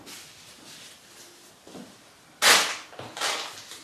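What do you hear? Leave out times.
Close handling noises of cleaning rubber plant leaves with a cloth: soft rustles and rubs.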